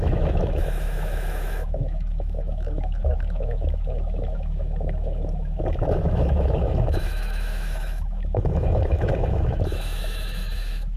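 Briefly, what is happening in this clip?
A diver breathing underwater through a diving regulator.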